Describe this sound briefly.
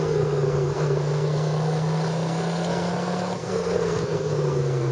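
Ford Focus RS with a Milltek exhaust, driving under way. The engine note climbs and falls with throttle and gear changes, with several abrupt shifts in pitch.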